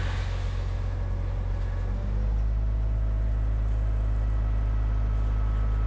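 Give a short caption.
Heavy dump truck's diesel engine running steadily.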